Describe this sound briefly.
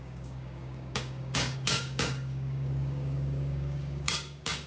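Metal tool hammered against the steel wall of an LP gas cylinder to cut its bottom open.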